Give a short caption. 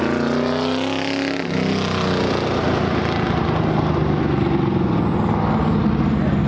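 Vintage race car engine running loud as the car drives past on the track.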